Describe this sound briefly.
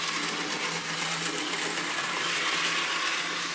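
Bachmann Thomas the Tank Engine model locomotive running on its track with a steady electric whir and hum.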